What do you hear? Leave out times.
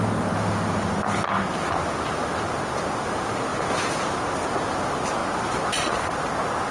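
Steel sparring rapier blades clashing and scraping against each other in quick clusters of sharp metallic clinks, with pauses between exchanges.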